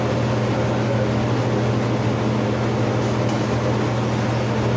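A steady low machine hum, even throughout.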